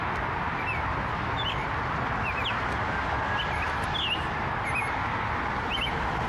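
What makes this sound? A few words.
siren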